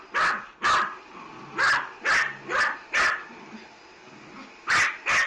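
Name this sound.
dog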